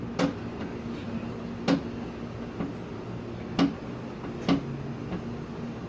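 Four sharp knocks and clicks, spaced irregularly, from hardware being handled inside a pickup truck's door shell as the loosened window regulator is held and worked free.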